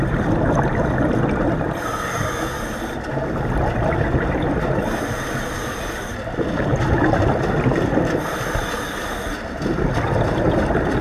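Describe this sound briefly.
A diver breathing underwater through a regulator: a hiss on each inhale.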